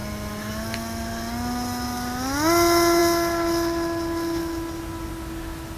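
Model airplane's E-flite Power 46 brushless electric motor and propeller whining at full power on the takeoff run. The pitch creeps up, then climbs sharply about two seconds in and holds at the higher note, loudest just after the climb.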